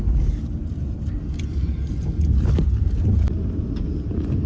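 Steady low rumble of a car's engine and tyres on the road, heard from inside the cabin, with a single short click a little past the middle.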